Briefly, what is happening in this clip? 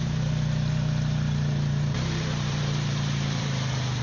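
ATV engine revving hard under load as the quad churns through a deep mud hole, bogged down, its pitch rising and falling with the throttle.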